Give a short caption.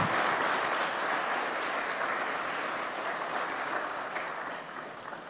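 Audience applauding.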